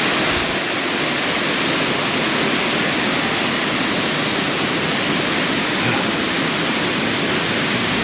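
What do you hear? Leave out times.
Steady rush of a large, partly frozen waterfall, water pouring over an icy rock ledge.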